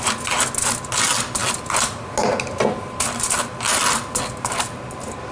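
Knife spreading mustard on toasted rye bread: a string of short, dry scraping strokes across the crisp toast, uneven in pace and fading out near the end.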